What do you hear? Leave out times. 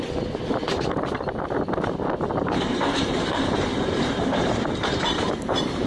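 Passenger train running along the track: a steady rumble with the repeated clickety-clack of carriage wheels over rail joints, heard from an open carriage window.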